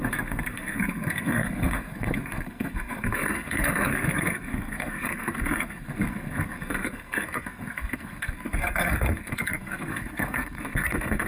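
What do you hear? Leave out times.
Muffled underwater noise picked up by a camera submerged in a crab pot: a steady wash of water sound broken by irregular clicks and knocks.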